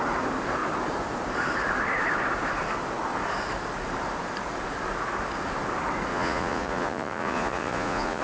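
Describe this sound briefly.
Steady rushing wind on the microphone, with faint crunches of steps in snow.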